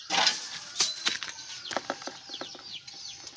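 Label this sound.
broom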